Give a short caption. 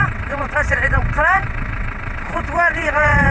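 A person's voice in short, rising-and-falling exclamations, over a low steady rumble.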